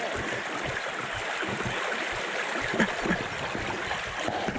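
Fast spring-fed river water rushing and gurgling over a shallow bed close to the microphone, with a slightly louder surge about three seconds in.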